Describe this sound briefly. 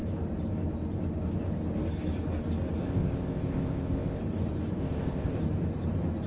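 Two-axle Gotha T57 tram running along the track, heard from on board: a steady low rumble of wheels on rails and running gear, with a faint motor hum that comes and goes.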